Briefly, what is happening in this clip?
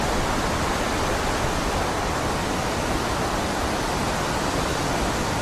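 Forest ambience.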